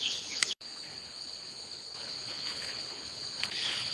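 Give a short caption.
Insects calling.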